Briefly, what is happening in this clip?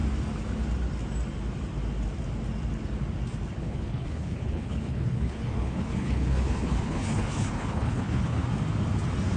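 Heavy road traffic.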